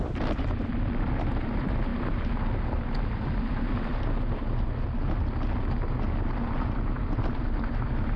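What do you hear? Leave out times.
Loud, steady wind rush over the microphone of a camera on a mountain bike descending fast, mixed with the low rumble of knobby tyres rolling over a rough trail.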